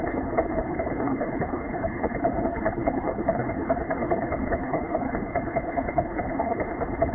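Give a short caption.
Small twin-cylinder model Stirling engine running steadily on an alcohol burner: a continuous, even mechanical whirring of its pistons, flywheel and belt-driven little generator.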